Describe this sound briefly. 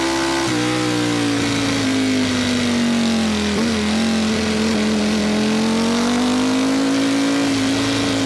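Ducati Panigale V4 SP2's V4 engine through an Akrapovic slip-on exhaust, under way.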